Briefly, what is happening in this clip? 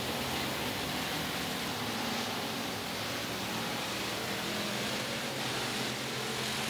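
Dirt-track stock cars' engines running steadily as the cars lap the oval, several engine notes overlapping with little change in pitch.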